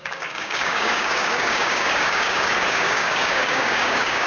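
Audience applauding: the clapping builds over the first second, then holds steady and loud.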